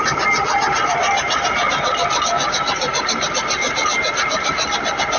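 Tractor-driven toka (chaff cutter) running off the tractor's PTO shaft and chopping green fodder as it is fed in: a fast, even chopping rhythm over the steady running of the tractor engine.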